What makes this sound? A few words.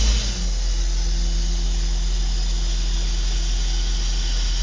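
diesel engine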